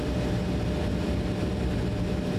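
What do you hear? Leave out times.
Cabin noise of an Embraer E170 jet taxiing: a steady low rumble from its engines at taxi power.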